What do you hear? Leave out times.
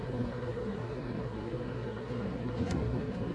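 Steady low machine hum.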